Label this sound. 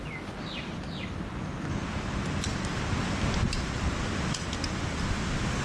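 car wind noise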